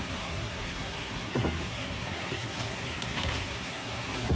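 A hooked channel catfish thrashing at the surface beside a kayak: low splashing thumps about one and a half seconds in and again, loudest, near the end, over a steady rush of water.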